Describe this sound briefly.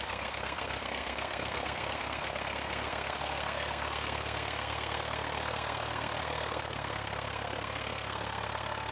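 A Cessna 172R's four-cylinder Lycoming engine and propeller running at idle just after start-up, with a fast, even beat.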